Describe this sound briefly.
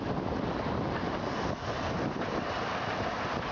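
Steady street traffic noise as a tram rolls past on its tracks among passing cars, an even rush with no single sound standing out.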